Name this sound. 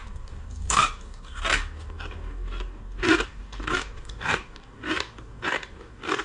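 rice cracker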